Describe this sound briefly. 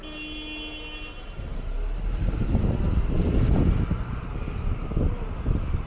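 Street traffic.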